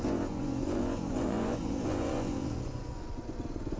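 2010 Yamaha 250 YZF dirt bike's single-cylinder four-stroke engine blipped up and down repeatedly while the bike is held on its back wheel in a coaster wheelie, its pitch rising and falling about twice a second.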